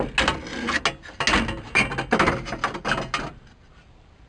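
A string of irregular clicks, knocks and rattles of parts being loosened and shoved aside in a car's engine bay, stopping about three and a half seconds in.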